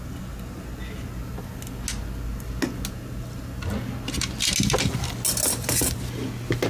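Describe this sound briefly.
Small plastic mouse-shell parts and tweezers clicking and clattering as a wireless gaming mouse is taken apart by hand.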